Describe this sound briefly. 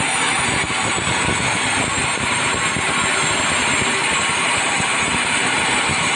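Sawmill saw cutting lengthwise through a red meranti log, the saw and its drive running steadily.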